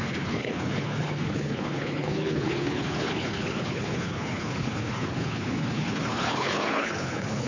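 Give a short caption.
Many motorcycle engines running together as a column of motorcycles rides slowly past.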